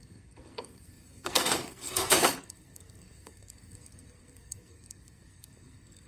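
Marinated chicken skewers cooking over glowing charcoal, with a faint sizzle and small ticks throughout. Two short, loud hisses come about one and two seconds in.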